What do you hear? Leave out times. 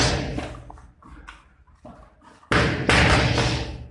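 Boxing gloves smacking against focus mitts in quick combinations.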